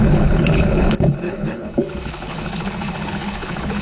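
Wind buffeting and tyre rumble on the camera microphone as a mountain bike rides down a grassy slope, cut off suddenly after about a second. Then a quieter stretch with a click and a faint light ticking, the rear hub freewheeling as the bike is pushed along.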